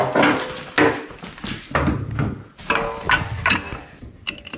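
Knocks and clunks of a metal-cased home battery pack and its base-plate fittings being handled and set into place, some of them ringing briefly, with a quick run of small metallic clicks near the end.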